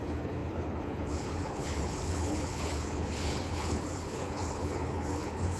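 MTR M-Train metro car heard from inside while running through a tunnel: a steady low rumble. About half a second in, a high hissing rush of wheel and rail noise joins it and swells at times.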